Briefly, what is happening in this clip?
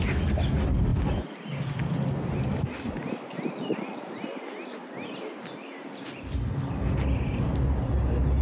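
Low rumble of wind or handling on the phone microphone, with a dog scuffing and pawing about in dry dirt.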